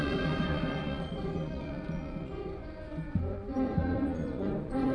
Chiang Kai-shek Memorial Hall, Taipei - High School Band
High school marching band is practicing, Sony PCM D50 + Soundman OKM II
台北市 (Taipei City), 中華民國, 25 May 2013